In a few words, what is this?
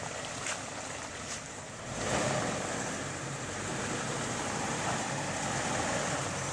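jeep engine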